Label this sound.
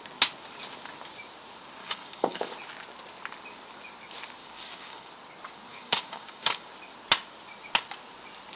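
plant stems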